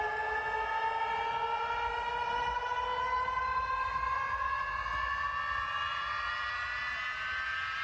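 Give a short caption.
A steady rising sweep tone with many harmonics, played loud through a stacked outdoor sound system.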